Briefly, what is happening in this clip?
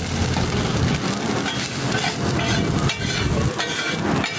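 Oil sizzling steadily on a flat street-food griddle as a chopped egg mixture fries, with a spatula stirring and scraping it across the griddle.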